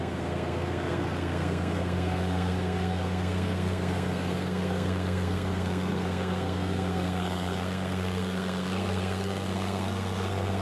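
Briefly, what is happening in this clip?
Oliver 88 tractor's six-cylinder engine running hard under load as it drags a weight-transfer sled down a pulling track.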